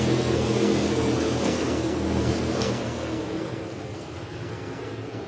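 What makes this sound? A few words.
race cars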